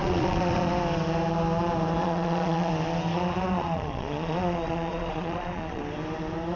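Flip FPV Pro quadcopter's electric motors and propellers buzzing as it flies in low and close, the pitch wavering up and down with throttle corrections, with a dip about three and a half seconds in.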